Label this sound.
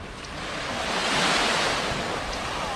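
sea waves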